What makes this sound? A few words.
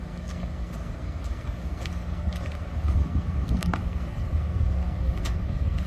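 car engine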